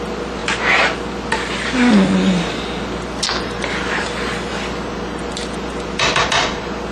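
Wooden spoon stirring a thick, chunky chicken a la king filling in a nonstick pan: soft scrapes and wet squelches with scattered light clicks. Near the end come three sharp knocks in quick succession, the spoon striking the pan.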